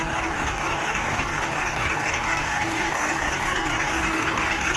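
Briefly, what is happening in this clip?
Heavy truck engine idling steadily with an even, fine running rhythm.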